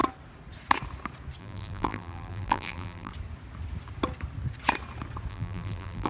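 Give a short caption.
Tennis balls struck by rackets and bouncing on a hard court during a rally.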